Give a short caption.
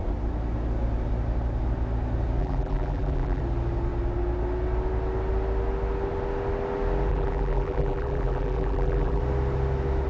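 Car driving on a dirt road: a steady low rumble of engine and tyres.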